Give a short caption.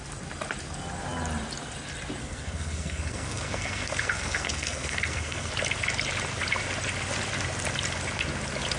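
Crackling sizzle of battered vegetable fritters deep-frying in a wok of hot oil.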